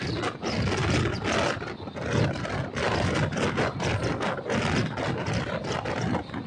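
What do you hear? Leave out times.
Indian Railways express train running at speed, heard from its open doorway: a steady rumble of the wheels on the rails, broken by many sharp clacks.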